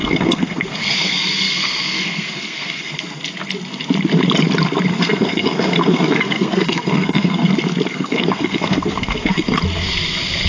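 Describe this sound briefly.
Scuba diver breathing through a regulator underwater: a short hissing inhale.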